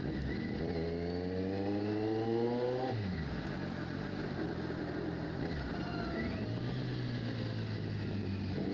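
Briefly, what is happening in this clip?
2015 Kawasaki Z1000's inline-four engine running through an SC-Project aftermarket exhaust, heard from the rider's seat while riding.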